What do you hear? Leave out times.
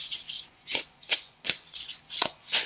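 A deck of oracle cards being shuffled by hand.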